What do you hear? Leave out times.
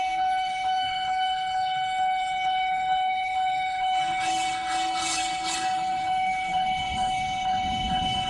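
A level-crossing warning bell rings steadily on one high tone.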